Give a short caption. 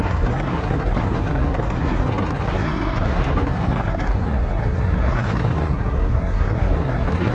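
Steady rush of wind over a camera microphone mounted on a Honda Africa Twin motorcycle riding at road speed, with engine and road noise mixed into it.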